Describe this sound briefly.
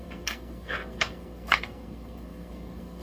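Kitchen tongs clicking and tapping as cooked beef ribs are picked up and moved on a plastic cutting board.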